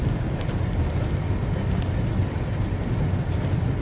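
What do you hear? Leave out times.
Semi-truck's diesel engine running steadily at crawling speed, heard from inside the cab, with tyre noise on a gravel road.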